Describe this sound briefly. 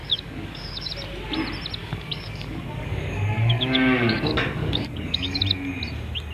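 Young chicks peeping continuously as they forage, many short high peeps that slide downward in pitch.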